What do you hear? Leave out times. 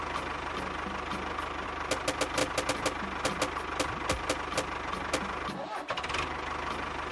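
Steady running sound of a motor.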